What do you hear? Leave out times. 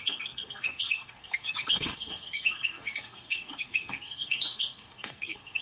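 A group of European goldfinches chattering and twittering together in a dense, continuous run of quick notes.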